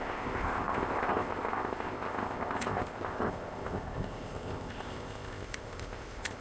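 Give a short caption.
Fischer Montis full-suspension electric mountain bike being ridden over rough ground: steady tyre and wind noise.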